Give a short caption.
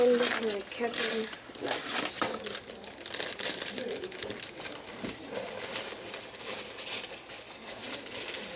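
Rummaging through small hard plastic pieces.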